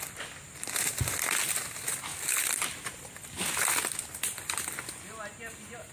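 Dry cut oil palm fronds crackling and crunching in irregular bursts as they are trodden and dragged over by a water buffalo hauling a wooden cart of palm fruit bunches. Near the end comes a short wavering call from a person's voice.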